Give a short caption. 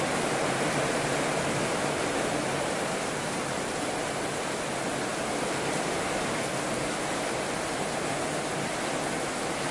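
Heavy rain falling steadily, with water pouring off the roof eaves onto the paving and plants.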